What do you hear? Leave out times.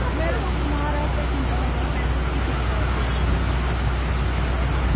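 Steady outdoor noise.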